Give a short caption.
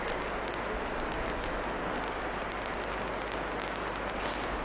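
Steady hiss of background noise with many short, faint clicks scattered through it.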